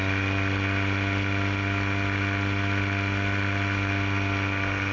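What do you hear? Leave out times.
Paramotor engine and propeller running steadily in flight.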